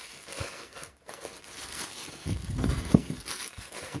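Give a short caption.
Clear plastic wrapping crinkling and rustling as it is handled and pulled off the juicer parts, with several dull knocks of the parts and packaging in the cardboard box.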